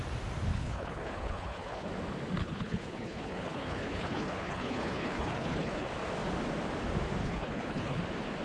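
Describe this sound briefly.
Sea surf breaking on a beach, mixed with wind buffeting the microphone.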